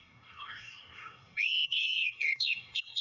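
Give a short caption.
Oriental magpie-robin (kacer) singing loudly in repeated phrases of sharp, rising and falling whistled notes, with a short pause between phrases.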